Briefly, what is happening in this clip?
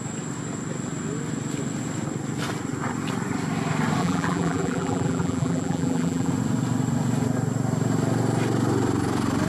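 Indistinct voices over outdoor ambience, with a steady high-pitched insect drone throughout.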